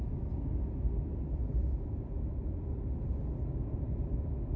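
Car driving along a highway, heard from inside the cabin: a steady low rumble of road and engine noise.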